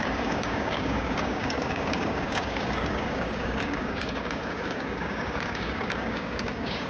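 Model electric train running along its track: a steady, faint running noise with scattered light clicks from the wheels on the rails.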